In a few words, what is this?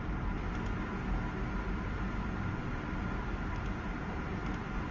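background noise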